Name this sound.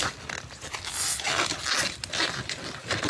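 balloon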